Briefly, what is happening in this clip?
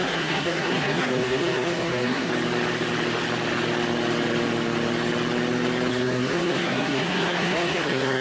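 Quicksilver ultralight's pusher engine and propeller droning steadily in flight, the pitch sagging slightly and coming back up a couple of times.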